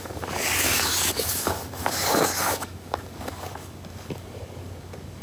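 Felt-tip marker scratching and rubbing across paper in a few strokes, then a couple of light ticks.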